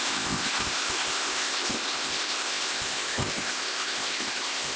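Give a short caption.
Fast-flowing water of a waterfall and rocky stream rushing steadily, an even, unbroken hiss.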